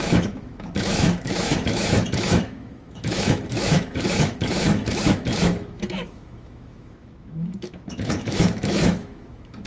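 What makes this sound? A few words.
sewing machine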